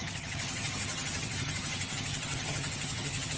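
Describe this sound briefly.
Vertical band sawmill running, its blade cutting lengthwise through a large log: a steady low motor hum under a continuous hissing saw noise.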